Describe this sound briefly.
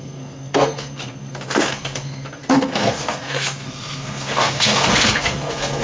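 Cardboard box being opened by hand: the flaps are pulled open and the box is handled and tipped over, giving irregular rustling, scraping and knocking.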